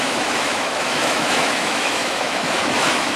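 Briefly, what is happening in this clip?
Union Pacific autorack freight cars passing close at speed: a steady rumble and rattle of steel wheels on rail, with clicking over the rail joints. One sharp click late on.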